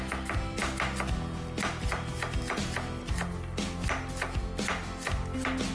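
Chef's knife slicing shallots on a plastic cutting board: quick, irregular knife taps against the board, about three or four a second.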